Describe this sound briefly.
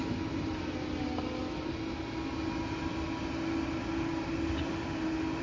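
Doosan DX225LCA crawler excavator working loose soil, its diesel engine and hydraulics running as a steady drone.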